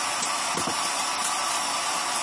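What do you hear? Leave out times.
Steady hiss of a portable gas burner running under a kettle.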